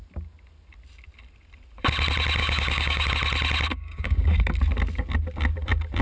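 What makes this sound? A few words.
airsoft gun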